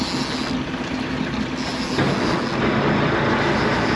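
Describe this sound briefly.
Boat engine running steadily under a wash of wind and water noise.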